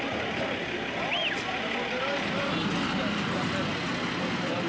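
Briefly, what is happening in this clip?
Street ambience.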